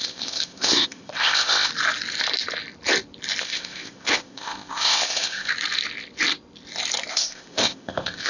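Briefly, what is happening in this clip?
Glossy slime being mixed and pressed by hand, with add-ins worked in. It makes irregular sharp sticky pops and clicks and bursts of crackly crunching.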